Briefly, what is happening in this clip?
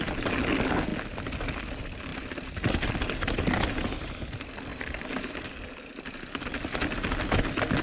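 Calibre Sentry mountain bike descending a downhill dirt track: tyres rolling over the ground, with the frame, chain and suspension rattling and sharp knocks over bumps.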